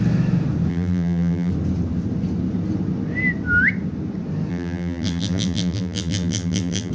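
Two short whistled notes from a pet parakeet about three and a half seconds in, the second dipping and then sweeping sharply upward. Near the end comes a quick run of about a dozen sharp clicks, over a steady low background hum.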